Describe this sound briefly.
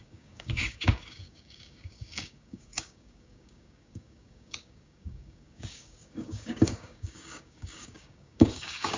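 Paper stickers and planner pages being handled: irregular rustles, crinkles and light taps as stickers are peeled and pressed down by hand.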